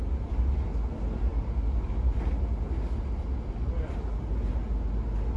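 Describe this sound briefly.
Steady rumble of a Pesa EN97 electric multiple unit heard from inside the carriage as it runs along the track, wheels on the rails giving a deep, even running noise.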